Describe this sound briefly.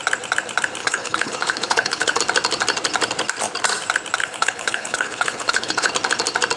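A 2.22 cubic inch bar-stock miniature hit-n-miss engine running.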